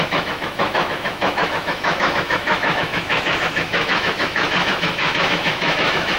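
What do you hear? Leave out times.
A steam-hauled train of wooden-bodied coaches rolling past close by.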